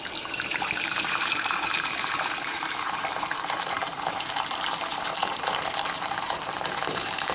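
Freshly boiled water from a glass electric kettle poured in a steady stream into a saucepan.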